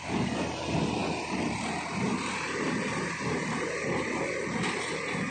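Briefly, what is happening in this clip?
Massey Ferguson 1840 small square baler working behind a tractor, picking up straw: the tractor engine runs steadily under the fast, even, rhythmic clatter of the baler's mechanism.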